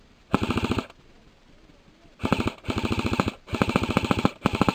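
Airsoft rifle firing on full auto: a short burst about half a second in, then three longer rapid bursts in quick succession near the end, each a fast even rattle of shots.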